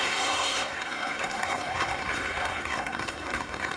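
Crowd applauding, dense clapping, with a horn held on one steady note at the start: its full sound ends about a second in and a fainter part lingers to about three seconds.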